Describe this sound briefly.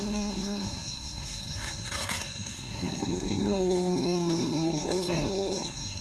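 Domestic cat growling in long, low, drawn-out growls over its cornered mouse.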